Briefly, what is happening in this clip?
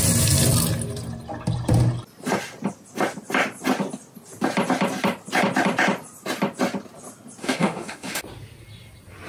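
A few knocks and clatters.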